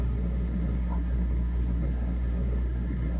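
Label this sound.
mains hum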